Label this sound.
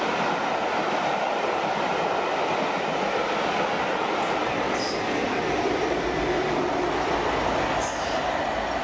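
diesel train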